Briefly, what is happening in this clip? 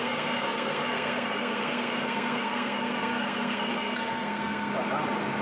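Rosa vertical milling machine running with a steady electric hum and whine while its motorized head rises.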